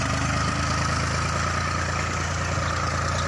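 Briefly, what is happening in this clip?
New Holland Ghazi tractor's diesel engine running steadily while it drags a rear leveling blade through loose, tilled soil.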